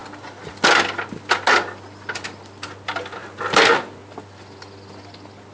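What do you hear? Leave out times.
A stepladder being carried and set up: a few sharp knocks and clatters.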